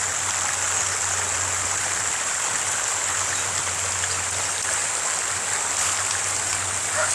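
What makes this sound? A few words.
rooster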